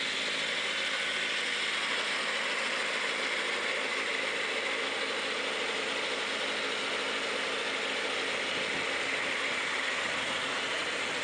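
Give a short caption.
Kubota B3030 compact tractor's three-cylinder diesel engine running steadily under load while its front-mounted snowblower churns and throws snow, a continuous mechanical rush over the engine's hum.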